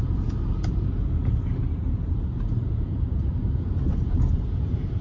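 Steady low rumble of road and engine noise inside the cabin of a Beijing X7 SUV driving along at about 35 km/h.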